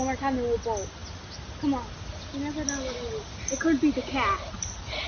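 Insects buzzing in one steady, unbroken high-pitched drone, with faint low voices underneath.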